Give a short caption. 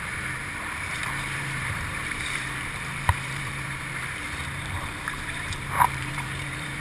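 Kayak on open water: a steady wash of water and wind noise around the boat, with a handful of short, sharp knocks.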